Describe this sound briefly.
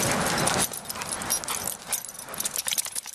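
Dogs digging and scuffling in dry dirt and dead leaves: a dense, irregular crackle of short scratches and clicks.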